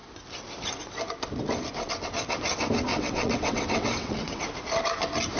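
Hand-held abrasive pad scrubbing back and forth on the thermostat housing's gasket face of a 1965 Triumph Spitfire engine, a run of quick rasping strokes that grows louder about one and a half seconds in, cleaning off old gasket and corrosion.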